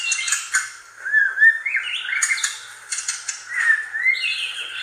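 Several mice squeaking in short high chirps that rise and fall, over sharp clicks of teeth gnawing kernels off an ear of corn.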